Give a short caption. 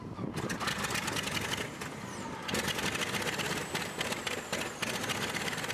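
North American P-64's Wright R-1820 Cyclone nine-cylinder radial engine cold-starting.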